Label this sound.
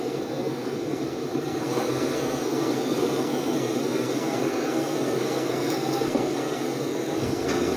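gas torch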